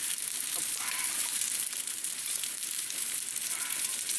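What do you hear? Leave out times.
Semolina-breaded ruffe fillets sizzling steadily as they fry in vegetable oil in a pan, with a few light clicks of tongs turning the pieces.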